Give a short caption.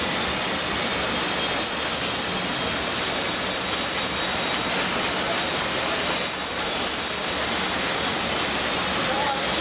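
Loud, unchanging roar of foundry machinery with a strong high hiss and faint steady whine-like tones over it.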